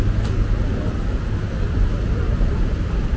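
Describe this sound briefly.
Busy city street traffic: a steady low rumble of passing vehicles.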